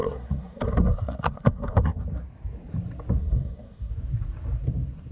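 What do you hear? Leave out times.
Wind buffeting the microphone, an uneven low rumble, with scattered sharp knocks and clicks.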